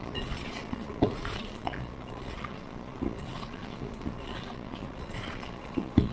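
Hands tossing thin potato slices coated in olive oil and spices in a glass bowl: soft, wet squishing and rustling, with two sharp knocks against the bowl about one and six seconds in.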